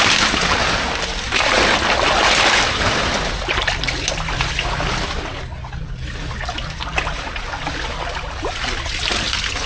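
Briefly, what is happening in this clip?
Shallow pond water splashing and sloshing in repeated, irregular surges as people wade and grab for fish by hand.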